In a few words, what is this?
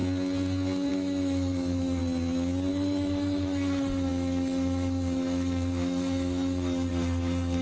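drone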